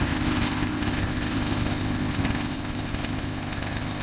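Engine of a remote-controlled shed buggy running steadily as it drives a loaded shed away from the delivery truck.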